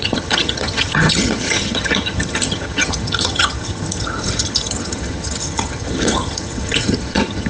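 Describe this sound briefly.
Close-miked chewing and biting of barbecued chicken wings: irregular sharp clicks, smacks and mouth sounds as the meat is torn from the bone and chewed.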